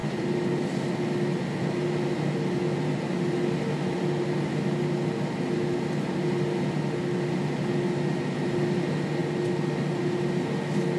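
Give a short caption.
Steady cabin noise inside an Airbus A320-232 on the ground before takeoff: its IAE V2500 engines idling and the air conditioning running, a constant hum with a few steady tones.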